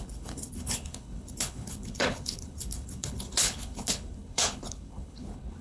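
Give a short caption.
Knife and fish knocking and tapping on a wooden cutting board as a barracuda is handled and cut open.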